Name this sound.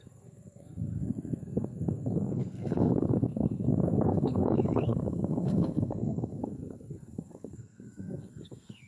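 bird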